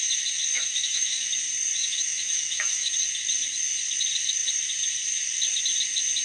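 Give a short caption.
Steady chorus of high-pitched insect trills, one of them pulsing quickly.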